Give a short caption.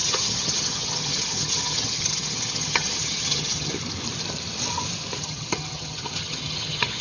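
Food frying in oil in an open aluminium pressure cooker, a steady sizzle with a wooden spoon stirring and clicking against the pot.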